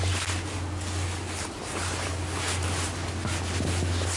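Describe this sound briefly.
Thin cord being pulled and wrapped around a tree trunk, with the rustle of cord and jacket and a few short sharp clicks, over a steady low hum.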